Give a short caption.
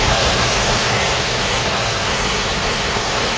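Heavy rain falling steadily in a thunderstorm: an even, unbroken hiss.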